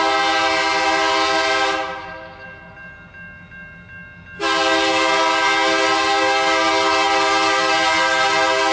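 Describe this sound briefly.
Diesel freight locomotive's multi-note air horn blowing the standard grade-crossing signal: two long blasts, one short.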